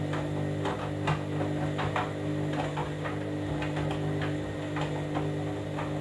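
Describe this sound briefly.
Candy Grand'O Vita front-loading washing machine tumbling a wet load during its wash cycle: a steady drum-motor hum with scattered clicks and splashes as the clothes turn and drop in the drum.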